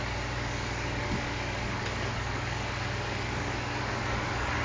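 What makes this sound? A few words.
car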